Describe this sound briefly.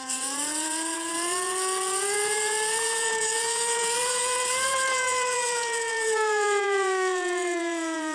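Hand-crank single-tone air raid siren being cranked.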